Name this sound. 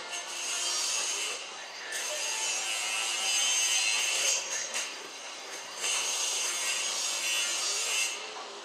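scraping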